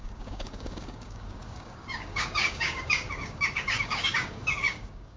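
Western jackdaws calling: a quick run of about a dozen short, sharp calls, starting about two seconds in and lasting some three seconds.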